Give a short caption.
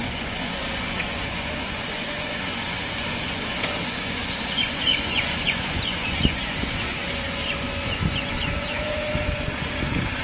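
Tractor engine running steadily as it pulls away with an empty tipping trolley, with a few thuds and scrapes of a hand hoe chopping into loose soil.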